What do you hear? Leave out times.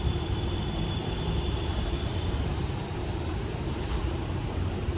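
A steady, low, rumbling noise with a hiss over it, like a fan or machine running.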